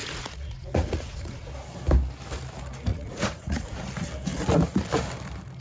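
Handling noise: a few sharp knocks and thumps with rustling between them, from things being moved about on a wooden floor, over a steady low hum.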